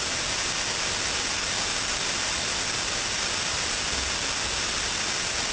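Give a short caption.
Compressed air hissing steadily out of the airbrush compressor's tank through an open valve, draining the pressure.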